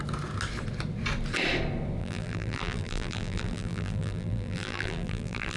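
Oyster knife prying and working into the shell of an akoya pearl oyster: irregular clicks and short scrapes of the steel blade against shell, the loudest scrape a little under one and a half seconds in.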